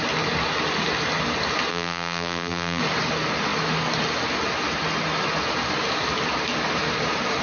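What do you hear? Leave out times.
Chicken pieces sizzling steadily in a stainless steel pot on an induction cooktop, over a steady low hum.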